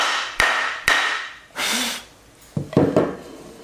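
Three sharp hammer blows about half a second apart, each with a short ring, knocking the pine box joint together. After a short rustle, a few dull wooden knocks follow near the end as the joined 2x6 boards are set down on a wooden workbench.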